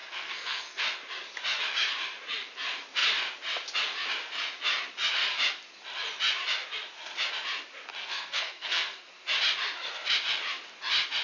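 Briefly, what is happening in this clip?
Hoatzins calling: a run of hoarse, breathy hisses and wheezes that come in quick, irregular bursts, one after another.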